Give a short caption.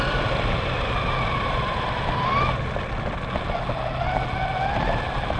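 Radio-controlled car driving on a road: its motor whines in irregular pitch glides that rise quickly and sink again as the throttle changes, over a steady rumble of tyres on pavement.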